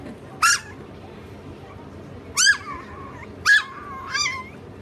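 Chihuahua 'talking': four short high-pitched yips, the second and third trailing off into a wavering, warbling whine.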